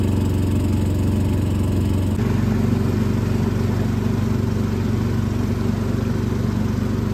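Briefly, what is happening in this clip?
Boat motor running steadily at an even pitch.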